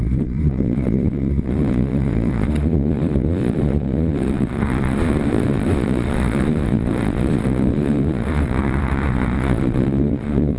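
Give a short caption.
Motorcycle engine running under way on a dirt track, heard under heavy wind buffeting on the bike-mounted camera's microphone: a loud, steady rumble with stretches of hiss that come and go.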